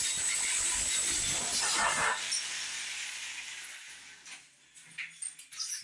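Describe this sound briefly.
Steel chisel breaking old ceramic wall tiles off the plaster: repeated strikes and scraping, with tile shards clattering down.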